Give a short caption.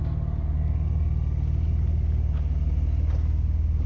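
Jeep Wrangler JK's engine running steadily at low revs, a deep even rumble, as it crawls up a rock ledge.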